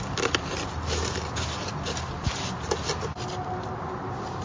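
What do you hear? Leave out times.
Hands pressing and scraping potting soil around a thyme plant in a plastic jug planter.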